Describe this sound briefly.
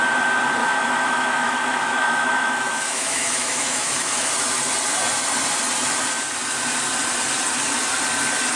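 A steady whir with a constant high whine runs throughout.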